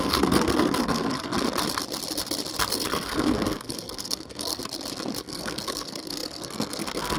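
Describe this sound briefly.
Cyclo-cross bike rattling and clattering continuously as it is ridden over a rough dirt and gravel course, with tyre and ground noise, heard close up from a camera mounted on the moving bike. A few louder surges of clatter come over the rougher stretches.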